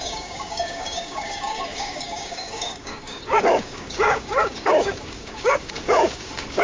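Livestock-guarding mastiff barking: a run of six loud barks at a steady pace, starting about halfway through.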